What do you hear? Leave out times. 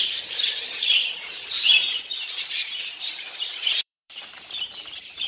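A roomful of budgerigars chirping and chattering together, in a busy, continuous jumble of high twittering calls.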